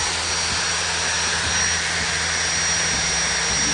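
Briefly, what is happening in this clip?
Handheld angle grinder fitted with a sanding pad, running: a steady high whine over an even rushing hiss.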